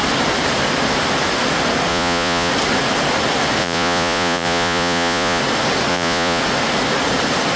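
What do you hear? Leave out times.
Heavy rain pouring steadily, heard from under a corrugated metal roof, a loud even rush with no let-up.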